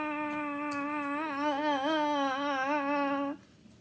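A child's voice holding one long sung or hummed note, steady at first, then wavering up and down before cutting off suddenly about three and a half seconds in.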